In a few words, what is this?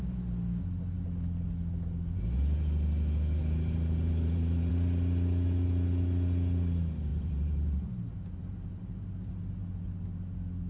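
jeep engine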